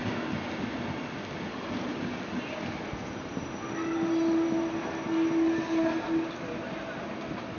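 Intercity passenger coaches rolling past slowly as an arriving train runs into the platform, a steady rumble of wheels on rail. About halfway through a strong steady squeal rises out of it for about two and a half seconds, breaking off twice before it fades.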